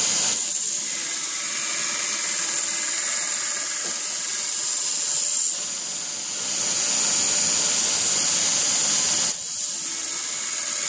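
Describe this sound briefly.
Belt grinder grinding the bevel of a forged steel blade: a steady hiss of steel against the abrasive belt.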